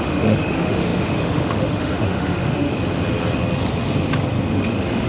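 A city bus engine and road traffic running steadily: a continuous low rumble with a thin, steady high whine over it.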